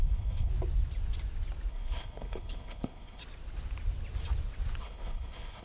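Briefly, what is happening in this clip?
Spoon clinking against a glass blender jar.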